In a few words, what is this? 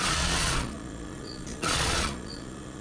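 sewing machine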